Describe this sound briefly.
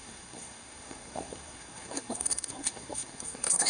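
Three or four short, wavering animal calls.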